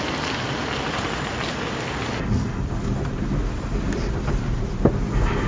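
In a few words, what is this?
car interior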